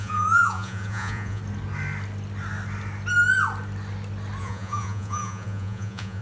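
Water pouring in a thin stream from a plastic bottle into a glass carafe, with soft splashing. Over it, a falling whistled animal call, heard twice about three seconds apart, is the loudest sound, along with faint high chirps and a steady low hum.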